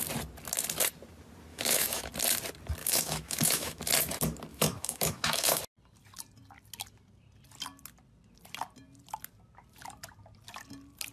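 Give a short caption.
Slime being squeezed, stretched and poked by hand.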